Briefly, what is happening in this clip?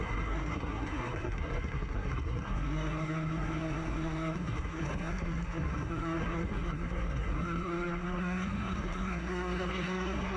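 Sport motorcycle engine running at cruising speed through curves, over steady wind rush.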